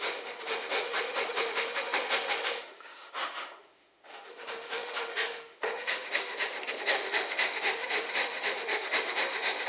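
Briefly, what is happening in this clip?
Coping saw cutting a cope profile into primed MDF baseboard, in quick back-and-forth strokes.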